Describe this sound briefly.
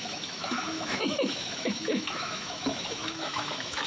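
Water running steadily.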